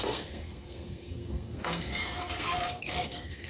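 A spoon stirring thick creamy chicken soup with shredded chicken in a Dutch oven: faint wet swishes and light scrapes against the pot, in a few separate strokes.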